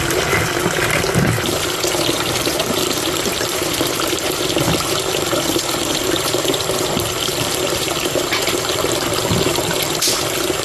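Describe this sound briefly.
Steady running, trickling water, with a few sharp clicks scattered through it as a vegetable is sliced by hand into a plastic bowl.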